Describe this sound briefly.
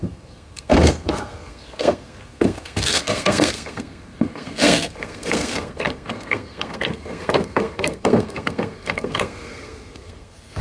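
Handling noise: irregular clicks, knocks and scrapes close to the microphone.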